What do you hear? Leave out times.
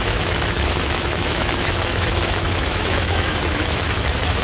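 Steady rain falling, heard as an even hiss.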